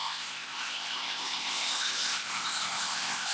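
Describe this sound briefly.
Several 1:8 scale RC off-road buggies racing, their small nitro engines buzzing at high revs and rising and falling in pitch as they accelerate and brake through the corners.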